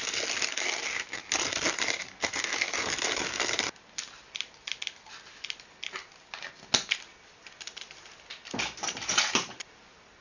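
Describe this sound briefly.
Small chili-powder sachet from instant ramen crinkling as it is handled.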